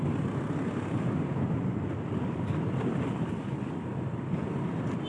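Motorbike engine running steadily while riding along a dirt road, with wind rushing over the microphone.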